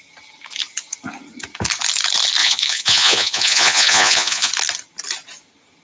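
A foil 2021-22 Upper Deck Ice Hockey hobby pack being torn open and its wrapper crinkled, in crackly stretches starting about half a second in and dying away shortly before the end.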